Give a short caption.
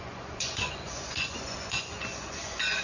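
Steel tubes clinking against each other and against metal as they are handled and laid on a pile: a series of sharp separate metallic clinks.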